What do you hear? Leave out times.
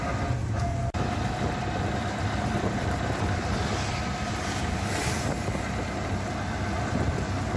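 Engine of a three-wheeled auto-rickshaw running steadily while under way, heard from inside its open cabin, with road and wind noise mixed in.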